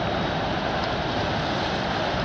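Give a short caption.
Steady rushing outdoor noise of wind and river water, with no distinct engine note.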